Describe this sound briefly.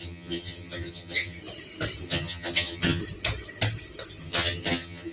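Irregular soft slaps and taps of hand-worked yeast dough on a tiled counter, as dough balls are picked up, stretched between the hands and patted down. One brief falling squeak late on.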